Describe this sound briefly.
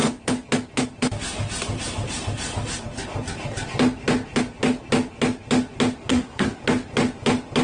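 Power hammer ram striking a hot knife blade on the anvil in a fast, even train of metallic blows.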